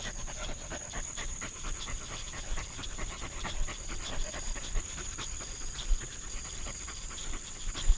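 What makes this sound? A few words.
dog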